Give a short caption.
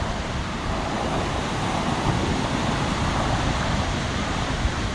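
Ocean swell surging and washing over rock ledges, with wind rumbling on the microphone; the wash rises and falls with each set.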